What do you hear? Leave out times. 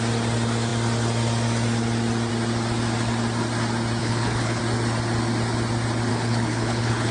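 Blade-type wood sawdust crusher running steadily under load: a loud, even low hum with a broad rushing noise as sawdust blows out of the discharge.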